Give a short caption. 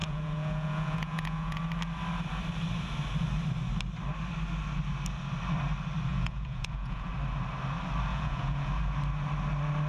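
Rally car engine under hard acceleration on a gravel stage, its revs climbing and dropping again and again through gear changes. Underneath runs a steady rush of tyres on gravel, with a few sharp clicks.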